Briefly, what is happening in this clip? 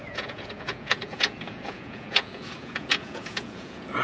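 Ratchet wrench clicking irregularly as the 8 mm throttle body bolts are worked loose by hand.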